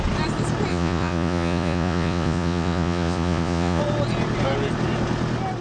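A vehicle engine running steadily with a low rumble, with faint voices over it. The engine noise falls away at the very end.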